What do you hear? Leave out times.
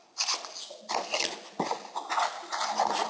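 Hands rummaging in a small handmade miniature dresser prop to get a mask out of it: irregular rubbing, scraping and light knocks close to the microphone.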